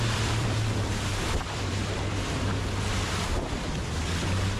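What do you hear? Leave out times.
Boat engine running with a steady low hum, under loud wind buffeting the microphone and the rush of water past the hull.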